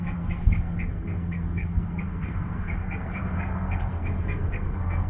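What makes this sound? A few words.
animal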